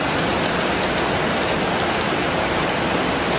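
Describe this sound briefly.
Heavy rain falling steadily on banana leaves and grass, a dense, even hiss with no let-up.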